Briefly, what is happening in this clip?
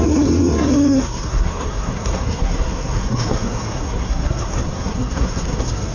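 Long range trials motorcycle engine running steadily at low revs as the bike is ridden along a trail.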